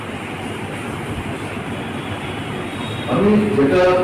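Steady rushing background noise with no rhythm or pitch in a pause between speech. A man's voice through a microphone returns near the end.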